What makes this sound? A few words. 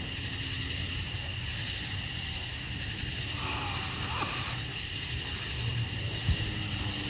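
firework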